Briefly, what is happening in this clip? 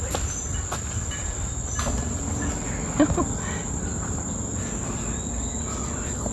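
Rainforest insects making a steady high-pitched drone, over a low rumble.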